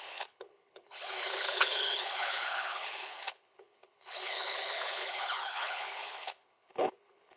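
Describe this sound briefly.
Dextra 15016 12-volt lithium-ion cordless drill in its high-speed gear boring holes through a white pine 2x4.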